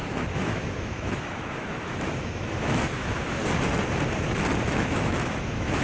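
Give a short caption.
Wind rushing over the microphone of a moving Contour action camera, mixed with the rumble of travelling over a gravel road.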